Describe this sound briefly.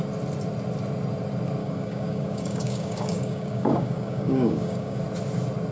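Water poured from an electric kettle into a saucepan of curry, a steady pouring over a constant low hum, with a few clicks.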